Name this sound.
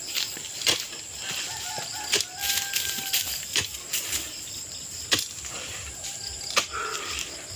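digging bar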